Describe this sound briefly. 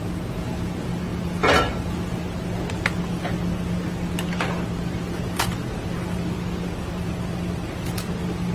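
Metal pans and utensils clinking and clattering a few times, over a steady low hum.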